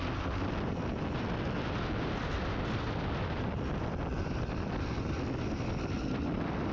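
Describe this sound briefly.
Off-road motorcycle engine running while being ridden, its pitch rising and falling again and again as the throttle opens and closes, over a steady rushing noise.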